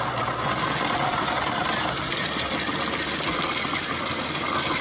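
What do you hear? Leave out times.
Small electric food processor running steadily, its motor whirring as the blade chops the contents of the bowl.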